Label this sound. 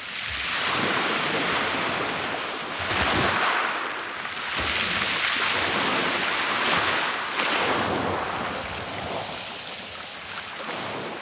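waves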